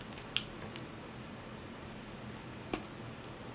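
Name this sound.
candy wrapper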